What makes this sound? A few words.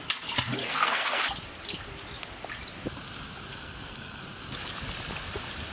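water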